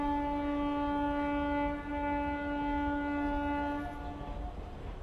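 Electric locomotive's air horn sounding one long steady blast of about four seconds, over a low rumble.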